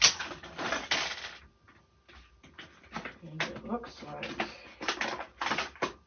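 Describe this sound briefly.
Small plastic diamond-painting tools clicking and clattering as they are taken out of a tool-kit pouch and set down on a table, with the pouch rustling.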